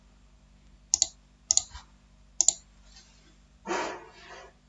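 Computer mouse clicks: four sharp single clicks spread about half a second to a second apart, with a short hiss about four seconds in.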